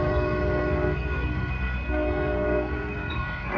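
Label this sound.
train horn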